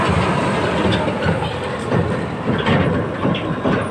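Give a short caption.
A heavy vehicle running on a rough road.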